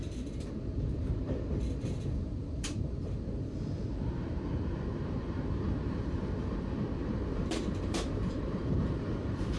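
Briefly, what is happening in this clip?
RER B commuter train heard from inside the driver's cab, with a steady rumble as it runs through a tunnel into an underground station.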